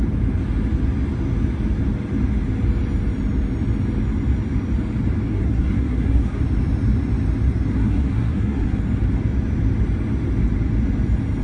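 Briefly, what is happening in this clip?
Steady cabin noise of a Boeing 737-900ER on approach, heard from a window seat over the wing. A low rumble of airflow and the CFM56 turbofan engines carries a faint high whine that wavers slightly in pitch.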